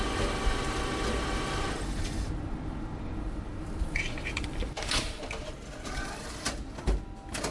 Nürnberg, Ostendstraße, 100€ cash
me, getting 100€ by a cash machine
Nuremberg, Germany